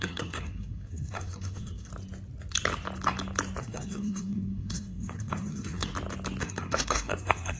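Quaker parrot nibbling a raw red bell pepper: a quick run of small crisp clicks and crunches from its beak biting into the flesh, a little louder about three seconds in.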